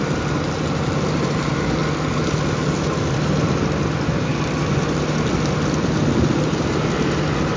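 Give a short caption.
A ship's engine running with a steady, even drone, mixed with wind and sea noise.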